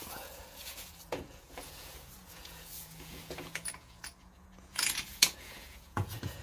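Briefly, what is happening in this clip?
Irregular metallic clicks, clinks and knocks of gloved hands and tools working on the distributor, spark plug leads and spark plugs of a UAZ 469 engine.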